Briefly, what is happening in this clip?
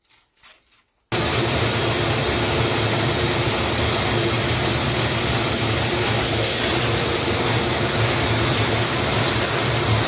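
A knife scraping and cutting along the edge of a white masonry block in short bouts, with a few sharper strokes.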